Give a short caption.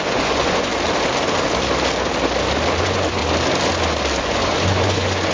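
Hail and heavy rain hitting the roof and windshield of a moving car, heard from inside the cabin as a dense, steady noise over the low hum of the car's engine.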